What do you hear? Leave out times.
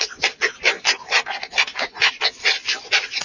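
Close-miked mukbang eating of spicy sauce-coated enoki mushrooms: a noisy slurp as the big mouthful goes in.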